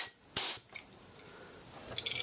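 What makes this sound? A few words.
compressed air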